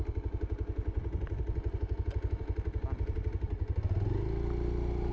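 Motorcycle engine idling with an even, rapid putter, then revving up about three and a half seconds in as the bike pulls away.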